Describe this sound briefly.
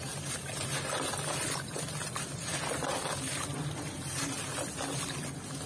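Hands crushing and crumbling wet, gritty dirt chunks in a basin of water.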